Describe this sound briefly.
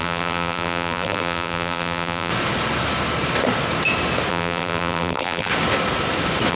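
A baseball bat hitting baseballs for fly-ball practice.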